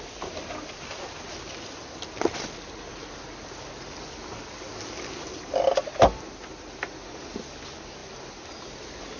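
Toyota LandCruiser 100 Series 4WD creeping into a rocky river crossing, heard from inside the cab as a steady low running noise. A sharp knock comes about two seconds in and a louder, deep thump about five and a half seconds in as the vehicle drops over rocks.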